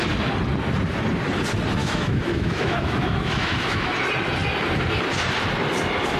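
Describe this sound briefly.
Loud, steady rumbling noise of a handheld camera's microphone being carried at a run, with scattered sharp knocks of footfalls and handling.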